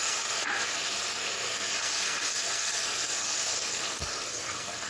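Masala gravy, freshly thinned with coconut water, sizzling and simmering in a steel kadai as a steady hiss, with a short knock under a second in.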